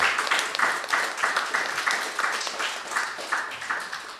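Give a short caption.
Audience applauding.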